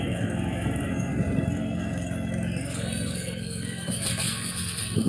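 Husqvarna YTH24V48 riding mower's V-twin engine running steadily while it tows a chicken pen on skids and wheels, the sound fading about three seconds in as the mower pulls away.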